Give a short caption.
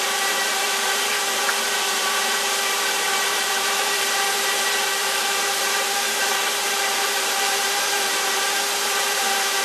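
Steady mechanical hum, several fixed tones over an even hiss, unchanging throughout.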